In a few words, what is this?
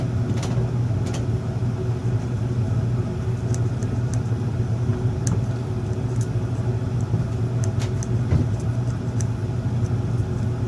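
background hum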